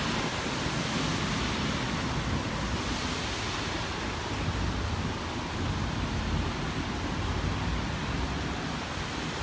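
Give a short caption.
Steady roadside traffic rush.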